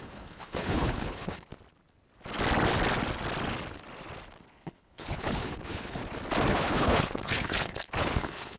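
Harsh, heavily distorted noise from an effects-edited logo soundtrack, in three long loud stretches with short drops between them.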